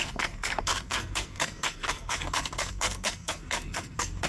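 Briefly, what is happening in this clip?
Wet cement being packed into a pot around a wooden post: two spells of scraping and pouring.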